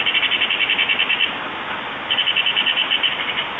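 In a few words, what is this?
animal call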